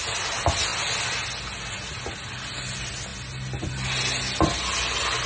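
Salmon sizzling in a frying pan while a wooden spatula stirs it. A few sharp knocks of the spatula against the pan come through, the loudest about four and a half seconds in.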